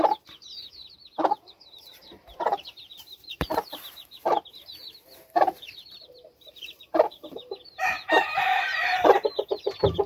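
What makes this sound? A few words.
chicken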